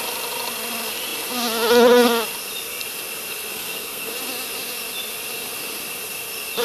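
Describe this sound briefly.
A flying insect buzzing close past the microphone.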